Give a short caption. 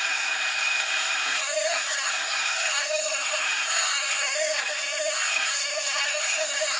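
A CNC router's 0.75 kW spindle with a 2 mm end mill machining aluminium angle. It gives a steady high whine over dense cutting noise.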